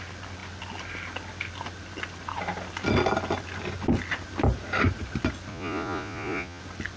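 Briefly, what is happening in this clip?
Close-up eating sounds: chewing, with a metal knife and fork scraping and clicking against a ceramic plate while cutting pancake, several sharp clinks scattered through. A low steady hum underneath.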